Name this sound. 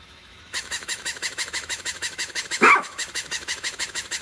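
toy dog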